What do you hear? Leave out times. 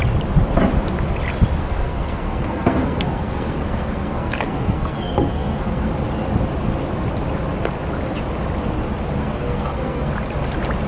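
A canoe being paddled: irregular paddle strokes splashing and dripping, with occasional knocks against the hull, over a low wind rumble on the microphone.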